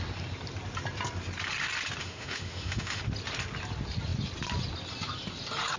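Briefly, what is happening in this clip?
Boiled potatoes being peeled by hand over a steel bowl: soft, wet rubbing and squishing of the skins, with a few light knocks against the bowl.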